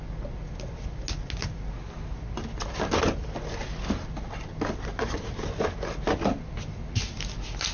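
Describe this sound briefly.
A foil trading-card pack wrapper being pulled open and crinkled by hand. Small scattered taps and clicks of handling come first.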